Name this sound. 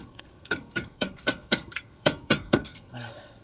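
hammer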